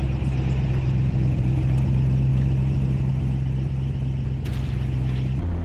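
Airboat engine running steadily with a deep, even drone; it drops in pitch about five seconds in as the throttle comes back.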